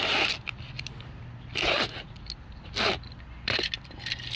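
A key being dragged through packing tape on a cardboard box to slit it open: four short rasping scrapes of tape and cardboard, the first the longest, with small clicks between.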